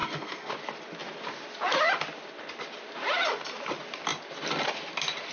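Canvas tool roll being handled and folded: fabric rustling and rasping, with small clicks and clinks of metal hand tools such as nut drivers sliding into its pockets.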